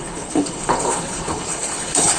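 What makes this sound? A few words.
spoon and pan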